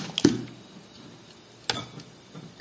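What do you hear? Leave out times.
A spoon knocking against a plastic blender jar to shake a tablespoon of butter into it.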